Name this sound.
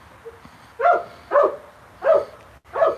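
dog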